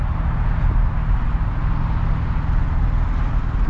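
Steady low engine and tyre rumble of a car driving slowly through a parking lot, heard from inside the cabin.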